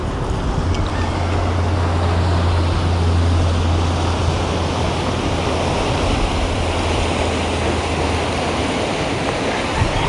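Large motor yacht's engines running with a low, steady drone as it moves past through the channel, fading out about three-quarters of the way through as it pulls away. Wind noise on the microphone and the rush of water go on underneath.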